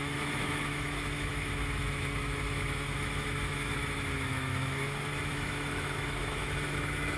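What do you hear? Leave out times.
Snowmobile engine running steadily at cruising speed.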